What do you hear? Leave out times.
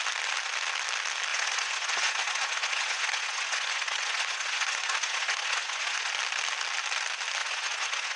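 Heavy rain falling steadily, a dense, even patter of countless drops.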